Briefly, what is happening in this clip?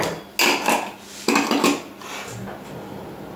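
A small metal spoon clinks against a glass herb jar.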